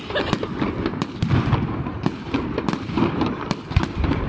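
Aerial firework shells bursting in quick succession: a dense run of bangs and crackles, with heavier booms about one and a half seconds in and again late on.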